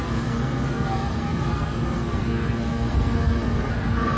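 Parked fire apparatus idling: a steady low engine rumble with a constant hum, and a brief low thump about three seconds in.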